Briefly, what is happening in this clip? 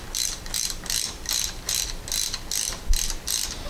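Hex driver turning a pump's pressure-relief set screw.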